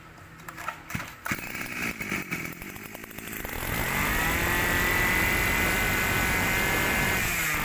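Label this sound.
brush cutter engine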